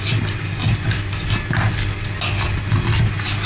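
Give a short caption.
A knife scraping and clicking against the inside wall of a metal tube cake tin in short, irregular strokes, worked around the edge to loosen a baked honey cake from the tin.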